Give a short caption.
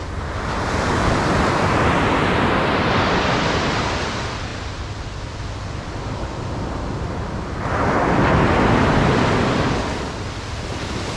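Surf on a beach: waves breaking and washing up in three swells.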